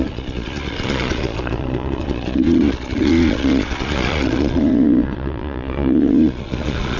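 Off-road dirt bike engine heard from the rider's position, revving up and down with several short bursts of throttle as it is ridden over a race trail.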